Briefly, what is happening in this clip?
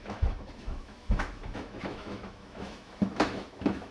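Irregular footsteps and knocks on a wooden floor, a string of separate sharp thumps with uneven gaps.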